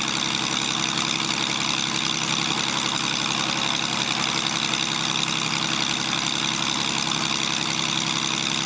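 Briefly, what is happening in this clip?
Zlin Z-526 F's inverted six-cylinder air-cooled engine idling steadily on the ground with the propeller turning, during its pre-take-off engine check.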